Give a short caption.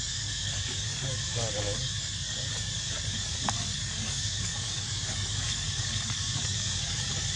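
Steady high buzzing of insects over a low rumble.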